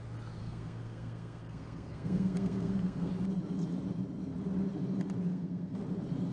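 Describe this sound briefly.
Passenger train running, heard from inside the carriage: a steady low hum and drone.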